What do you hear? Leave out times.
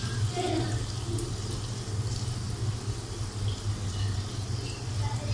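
Sliced onions sizzling in hot oil in a nonstick pot, a steady hiss that slowly fades.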